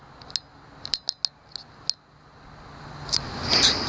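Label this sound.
clicks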